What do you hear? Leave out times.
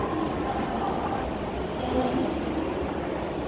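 Steady din of traffic noise with indistinct voices mixed in.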